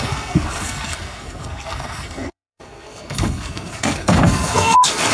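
Snow and ice crunching and water sloshing as a man breaks through shelf ice at a river's edge. After a brief gap, a person hits lake water off a dock with a loud splash about four seconds in, followed by sloshing water.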